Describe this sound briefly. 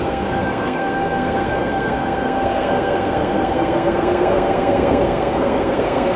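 Sydney Trains C-set double-deck electric train pulling away from the platform.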